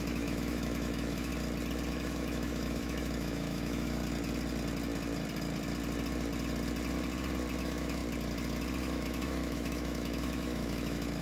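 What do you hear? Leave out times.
Husqvarna 372XP chainsaw's single-cylinder two-stroke engine running steadily at idle.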